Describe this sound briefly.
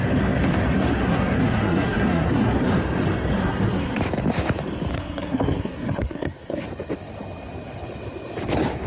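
Freight cars of a mixed freight train rolling past on the rails: a steady rumble of wheels with many sharp clicks over rail joints and a thin wheel squeal.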